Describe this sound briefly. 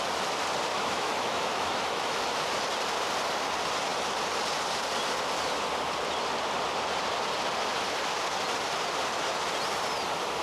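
Steady rushing of sea surf breaking on the beach.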